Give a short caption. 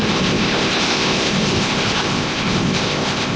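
Heavy rain pouring with wind, heard from a moving vehicle, with a steady engine hum underneath.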